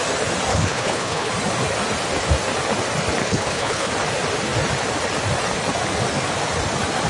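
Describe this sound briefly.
Muddy floodwater of a swollen river rushing steadily past a bridge, with a few short low thumps in the rush.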